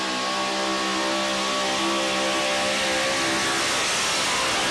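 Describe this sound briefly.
Square-body Chevy pulling truck's engine running flat out under load as it drags a weight-transfer sled down a dirt pulling track.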